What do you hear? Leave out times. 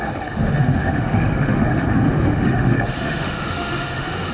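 Scuba diver breathing underwater through a regulator: long rumbling bursts of exhaled bubbles.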